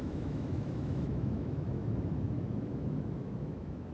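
Steady low rumble of background noise with a faint hiss above it. The hiss drops away about a second in, and the rumble eases slightly toward the end.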